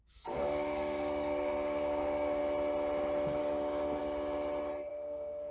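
Handheld cordless electric inflator running, a steady motor whine as it pumps up a fat-bike inner tube. It switches on about half a second in, and its higher tones drop away near the end while it keeps running.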